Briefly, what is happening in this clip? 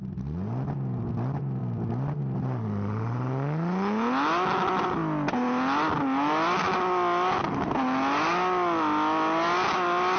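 BMW E30's engine driven hard, heard from inside the cabin.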